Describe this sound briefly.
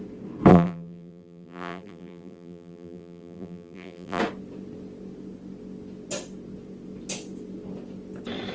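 Scattered light clicks and taps of pie-crust edging: a fork and fingers pressing the dough rim down onto a pie dish.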